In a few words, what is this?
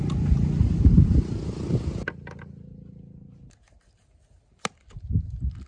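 knife cutting cabbage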